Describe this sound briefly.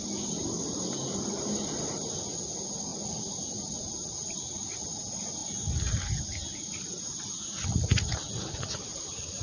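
Insects buzzing in a steady high-pitched chorus, with a few soft low thumps in between.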